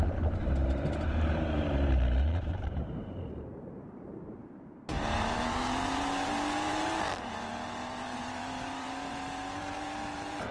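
BMW 440i's turbocharged inline-six through a catless downpipe and valved cat-back exhaust. It is first revved up and down in a parking garage, fading away. After a cut it accelerates hard with a steadily rising pitch, drops in pitch about seven seconds in as it shifts up, then climbs again, and near the end the pitch falls as it slows.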